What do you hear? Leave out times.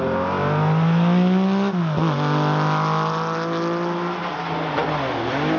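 Porsche 911 SC rally car's air-cooled flat-six, revved hard again and again, its pitch climbing and falling through gear changes and throttle lifts. At times there is tyre squeal as the car slides.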